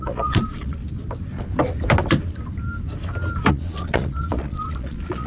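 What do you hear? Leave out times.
A fishing net being hauled hand over hand over the gunwale of a small fiberglass boat: irregular knocks and taps as net and gear strike the hull.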